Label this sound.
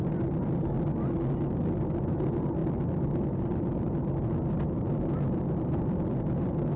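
airplane cabin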